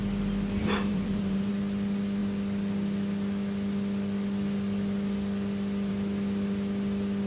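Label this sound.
ballast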